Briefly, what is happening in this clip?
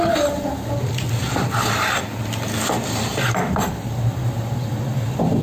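Chef's knife cutting raw beef kidney on a wooden cutting board: scattered slicing strokes and taps of the blade on the board, over a low steady hum.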